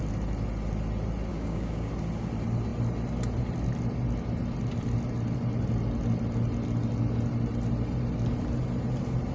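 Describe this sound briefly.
Car driving on a paved road.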